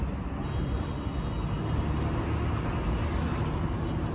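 Bus engine running, heard from inside the passenger cabin as a steady low rumble.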